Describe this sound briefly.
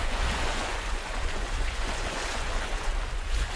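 Small wind-driven waves breaking and washing up a sandy lake shore.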